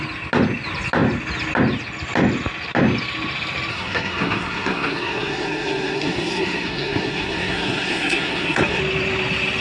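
Hammer blows on wooden shuttering boards, about one and a half a second, six in a row, stopping about two and a half seconds in. Two sharper, lighter knocks come near the end, over a steady low hum.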